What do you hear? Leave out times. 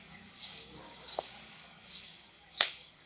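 A small bird chirping over and over.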